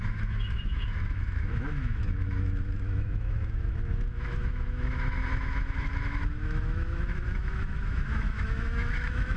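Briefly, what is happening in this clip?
Kawasaki Z750's inline-four engine under way on the motorcycle, its pitch repeatedly rising as it accelerates and dropping back, with a steady rumble of wind on the microphone.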